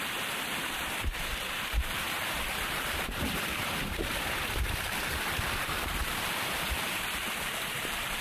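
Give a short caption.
Loud, steady rushing of a waterfall close to the microphone, with low rumbling gusts and a few sharp knocks.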